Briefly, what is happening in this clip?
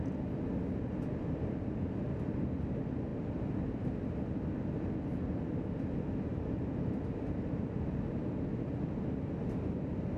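Steady cabin noise inside an airliner descending on final approach: jet engine and airflow noise, an even low drone with a faint steady whine above it.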